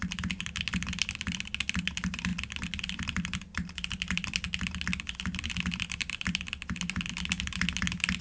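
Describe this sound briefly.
Mechanical keyboard with TTC Flame Red linear switches being typed on steadily, a continuous patter of keystrokes with a few brief pauses. The switches have a smooth, neutral sound, neither particularly loud nor silent.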